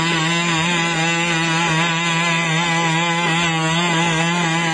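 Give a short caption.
Engine of a four-legged pack robot buzzing steadily as it walks, a constant engine drone powering its hydraulic legs.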